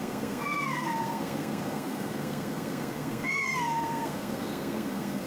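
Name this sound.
cat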